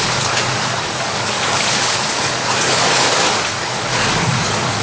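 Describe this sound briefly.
Steady rain falling, an even hiss that swells now and then, with a couple of brief low rumbles.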